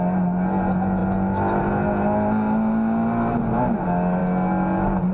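Citroën Saxo rally car's 1.6-litre four-cylinder engine running under load, heard from inside the cabin: revs climbing slowly, a brief break in pitch about three and a half seconds in, then falling near the end.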